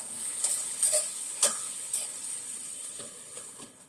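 Chicken breast and bell peppers sizzling in a frying pan while being stirred with a metal fork, whose tines click sharply against the pan several times. About four seconds in, the sizzle drops away suddenly as the lid goes onto the pan.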